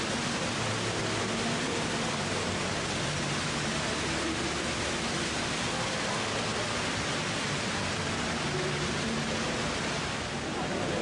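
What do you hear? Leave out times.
Steady hiss of a large indoor shopping mall's ambience, with faint, indistinct voices of people around.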